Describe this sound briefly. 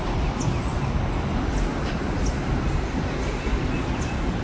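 Outdoor ambience dominated by wind rumbling on the microphone.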